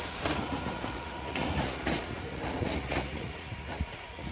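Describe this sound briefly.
Three-phase MEMU electric train pulling out and rolling past close by, its wheels clattering irregularly over rail joints and points over a constant low rumble, with a faint steady high tone.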